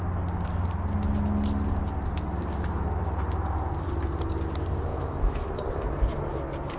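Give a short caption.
Footsteps on a paving-stone driveway, a run of light hard steps over a steady low hum.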